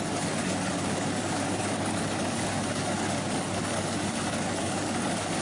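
Yanmar 82 combine harvester running as it harvests rice: a steady low engine hum under a dense, even noise from the machine.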